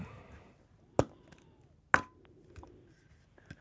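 Two sharp clicks about a second apart on an otherwise quiet telephone line, with a few fainter ticks, as the call is picked up after the ringing tone.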